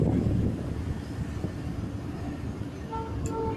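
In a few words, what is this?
bus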